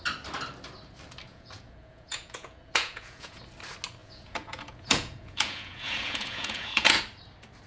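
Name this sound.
impact wrench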